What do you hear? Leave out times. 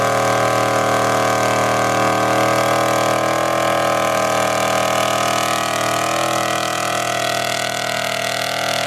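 Mud-bog truck's engine, exhausting through twin upright stacks, held at steady high revs as the truck pushes through deep mud; the pitch stays nearly constant, shifting only slightly a couple of times.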